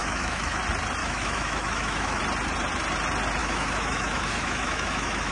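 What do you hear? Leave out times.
Mercedes-Benz Sprinter 314 CDI's four-cylinder diesel engine idling steadily.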